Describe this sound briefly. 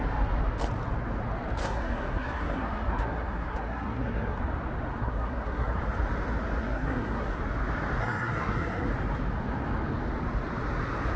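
Steady hum of distant road traffic, an even wash of noise with no single event standing out.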